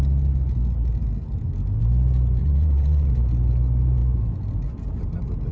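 Steady low drone of a car's engine and tyres heard from inside the cabin while driving. It eases briefly about a second in and again near the end.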